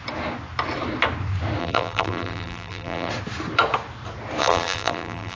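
Hand tools clicking and tapping against metal fittings while a fuel line is worked on, a handful of sharp irregular ticks over soft handling rustle, the loudest two a little past the middle.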